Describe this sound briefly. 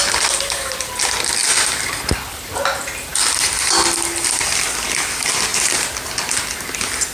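Plastic bag of brown sugar crinkling and rustling as it is opened and handled.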